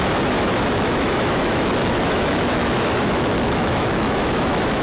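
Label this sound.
camera microphone noise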